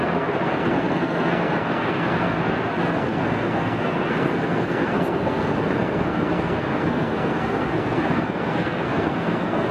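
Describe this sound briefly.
Mi-8/Mi-17 twin-turbine military helicopters flying: a loud, steady rotor and turbine noise.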